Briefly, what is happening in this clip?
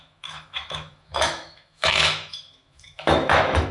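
A steel ring spanner working the nuts on the bolts of an aluminium press mould, with irregular metal clinks, scrapes and knocks as the nuts are loosened and the mould is handled and opened.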